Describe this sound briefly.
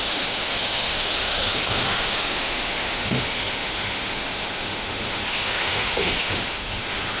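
Spice paste and oil sizzling in an aluminium pot.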